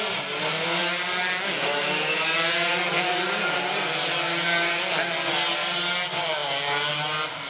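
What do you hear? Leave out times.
Several two-stroke 125 cc underbone race motorcycles at full throttle, their high-pitched engine notes rising and falling as they rev through the gears and pass one another.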